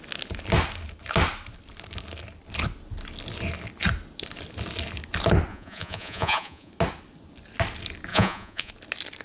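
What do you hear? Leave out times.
Purple white-glue-base slime packed with silica beads being poked, pulled from its tub and pressed by hand, giving sharp pops and crackles.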